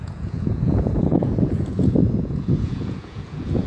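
Wind buffeting the microphone: an uneven low rumble that swells and dips in gusts.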